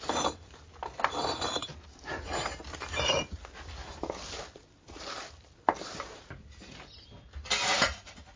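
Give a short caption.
Kiln bricks clinking and knocking against one another as they are taken down and stacked during the unpacking of a wood-fired kiln: a run of irregular sharp knocks and clinks.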